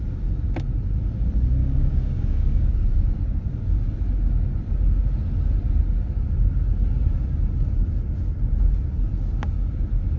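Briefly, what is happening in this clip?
A car driving slowly, heard from inside the cabin: a steady low rumble of engine and tyres on the road, with a few faint clicks.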